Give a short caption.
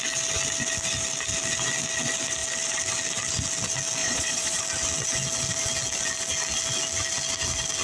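Stick welding arc on steel from the ArcCaptain TIG 200 running a 6013 electrode, DC electrode positive.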